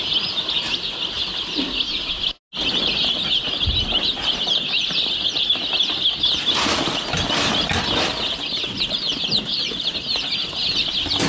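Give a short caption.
A large flock of young chicks peeping without pause, many high chirps overlapping into one continuous chorus.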